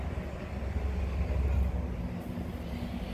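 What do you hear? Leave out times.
An engine running steadily nearby, its low hum drifting slightly in pitch, with wind gusting on the microphone.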